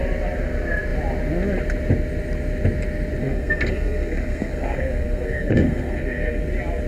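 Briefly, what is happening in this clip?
Steady low rumble of a running fire apparatus engine with a constant whine over it, broken by a few sharp knocks.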